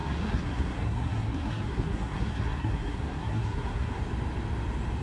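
Steady low rumble of distant vehicles, with no distinct events.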